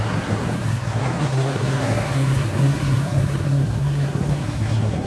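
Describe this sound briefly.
Truck engine running steadily as it drives along, a low drone with small rises and dips.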